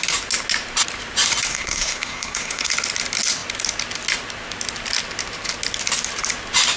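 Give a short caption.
Typing on a computer keyboard: fast runs of key clicks with short pauses between them.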